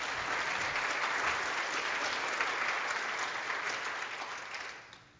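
Audience applauding, many hands clapping together, fading away about four and a half seconds in.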